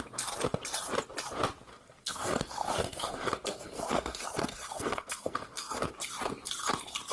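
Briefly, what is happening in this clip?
Frosty pink ice balls being bitten and chewed close to the microphone: dense, crackly ice crunching, broken by a few brief pauses.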